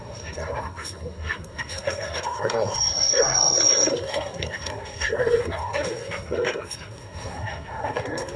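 Dogs whining and giving short muffled vocal sounds, faint and irregular, with a thin high squeal about three seconds in.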